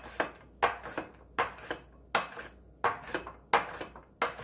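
Korean zucchini being sliced thin on a plastic mandoline slicer's steel blade: a steady rhythm of back-and-forth passes, each a pair of sharp scraping cuts, about six passes in all.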